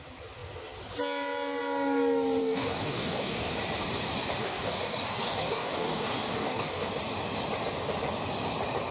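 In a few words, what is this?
train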